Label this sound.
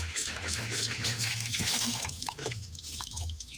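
water splashing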